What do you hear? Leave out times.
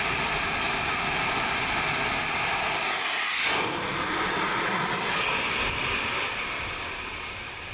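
F/A-18E/F Super Hornet jet engines running at full power on a steam catapult.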